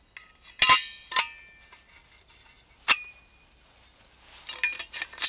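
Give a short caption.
Metal camp cookware clinking and clanking as it is handled: a few sharp strikes that ring briefly.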